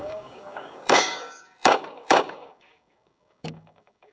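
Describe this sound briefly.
A Rock Island Armory 1911 pistol fired in a string of sharp, loud shots.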